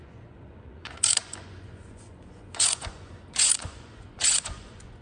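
Ratchet wrench clicking in four short strokes, snugging a bolt down partway rather than to final torque.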